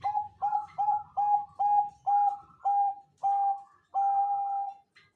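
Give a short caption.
Perkutut Bangkok zebra dove singing: a run of about ten quick, evenly spaced coos, the last one drawn out longer.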